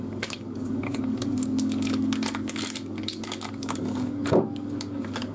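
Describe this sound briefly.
Thin plastic bag crinkling and rustling in short crackles as it is peeled off a cooked corn cob, over a steady low hum.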